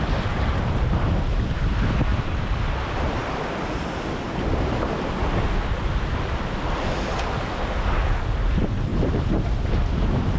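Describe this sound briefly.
Heavy ocean swell surging and washing over coastal rocks, with wind buffeting the microphone.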